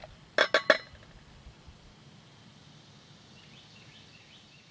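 Three quick metallic clinks about half a second in: metal tongs knocking against a steel pan of charcoal and wood chips. Faint bird chirps follow over a steady outdoor background.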